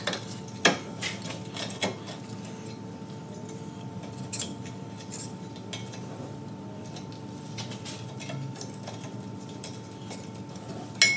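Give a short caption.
Light metallic clinks and taps of a replacement exhaust flex pipe and its hardware being fitted up under a car.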